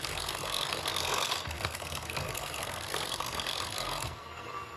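Electric hand mixer running, its beaters whirring through a thick butter, shortening and sugar filling in a ceramic bowl. The sound drops and grows quieter about four seconds in.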